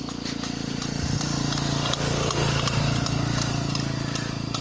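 Motorcycle engine running steadily while riding along, with a second motorcycle passing close by, swelling to its loudest about two and a half seconds in and then easing off.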